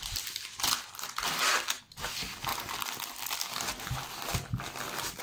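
Diamond-painting canvas sheet being rolled up and handled in its plastic packaging: irregular crinkling and rustling of paper and plastic, with a few soft knocks against the table.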